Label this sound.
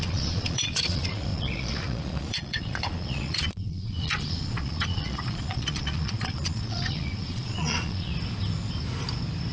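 clamp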